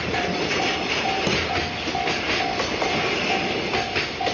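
JR Freight container flatcars rolling past close by, wheels clattering over rail joints with a steady rumble. A thin beeping tone repeats about twice a second behind it.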